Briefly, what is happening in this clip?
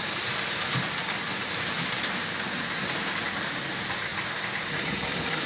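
Märklin model trains running on the track: a steady whirring rattle of the small electric drive motor and wheels on the rails.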